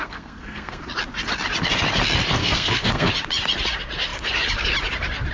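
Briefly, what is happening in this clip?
Plastic peanut bag crinkling and rustling close by as it is handled, in dense sharp crackles, with gulls and crows calling.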